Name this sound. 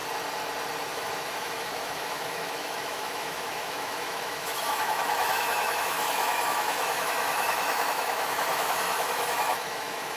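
power tool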